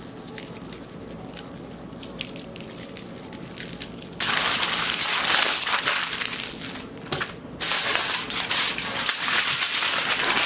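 Foil bag crinkling and crumpling as it is handled, quieter at first and then loud from about four seconds in. The noise stops suddenly a second before the end.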